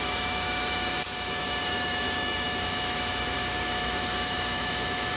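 A push button on a home-built wire-heating power controller clicks once about a second in, with a fainter click just after, switching current to the pyrography wire. Under it runs a steady electrical hum with a faint high whine.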